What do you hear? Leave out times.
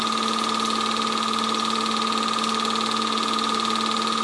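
8mm film projector running, a steady mechanical whir with a constant hum.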